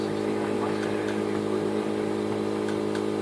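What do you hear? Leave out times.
Quarter-scale live steam 4-6-4 Hudson locomotive running on compressed air from a small nebulizer compressor, its wheels and valve gear turning freely with the driving wheels raised. A steady hum runs throughout, with faint irregular clicks from the motion.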